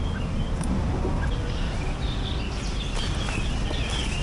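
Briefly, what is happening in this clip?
Outdoor woodland ambience with birds calling, under small clicks and rattles from a trail camera and its gear being opened and handled.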